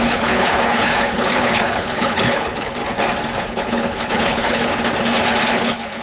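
Empty manual hand pallet truck rolled over cobblestones: its steel forks and hard wheels rattle and clatter continuously and irregularly. A steady hum runs underneath.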